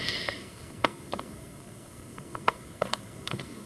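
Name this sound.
push button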